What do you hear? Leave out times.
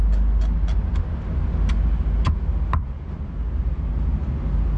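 Street traffic rumble.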